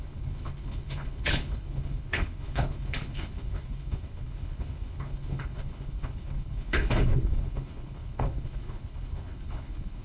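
Classroom room noise over a steady low hum: scattered small clicks and taps as students write and shift at their desks, with one louder knock about seven seconds in.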